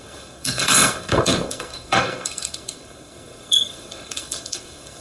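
Handling noises from hair styling with a curling iron: two loud rustling knocks about one and two seconds in, a short metallic click a little after halfway, then a few faint ticks.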